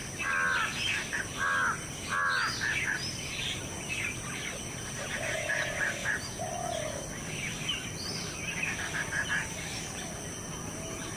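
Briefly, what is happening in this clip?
Several birds calling and chirping in mixed birdsong.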